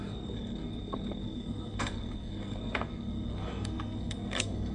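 Crickets trilling in one steady high tone over a low rumble of background noise, with a few short sharp clicks spread through.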